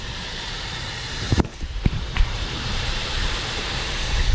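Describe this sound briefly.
Shallow water boiling and sizzling in a small saucepan on a hot stovetop around sticks of bubble gum, a steady hiss that grows louder.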